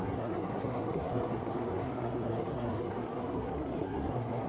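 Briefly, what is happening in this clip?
MTR M-Train electric metro train running through an underground station without stopping, heard through the platform screen doors as a steady rumble.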